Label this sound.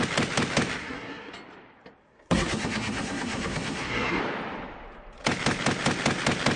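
grenade launcher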